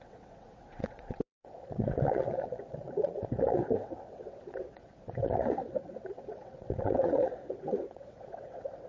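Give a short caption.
Scuba breathing through a regulator heard underwater.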